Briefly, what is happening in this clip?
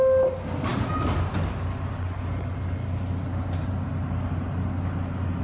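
R68A subway car's door chime.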